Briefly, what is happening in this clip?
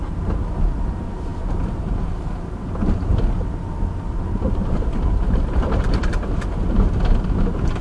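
Car driving through city traffic: a steady low road and engine rumble with scattered short clicks and knocks.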